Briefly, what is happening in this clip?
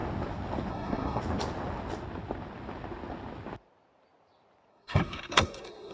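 Car driving.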